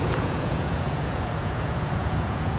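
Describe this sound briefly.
2012 Jeep Grand Cherokee's 3.6-litre V6 idling steadily, heard from outside the vehicle.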